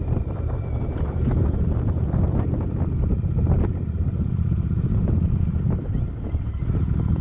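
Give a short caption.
Royal Enfield Interceptor 650's parallel-twin engine running steadily while being ridden on a dirt trail, with frequent short knocks and rattles from the bike jolting over the rough track.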